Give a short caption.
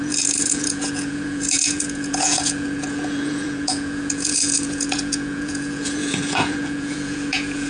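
Metal tin lid being worked loose by hand: irregular metallic clicks and scrapes, with a few sharper clicks.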